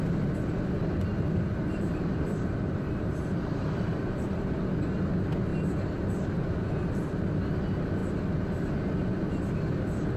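Steady engine and road noise of a delivery vehicle driving, heard inside the cab.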